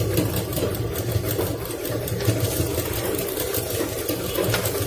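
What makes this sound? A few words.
sewing machine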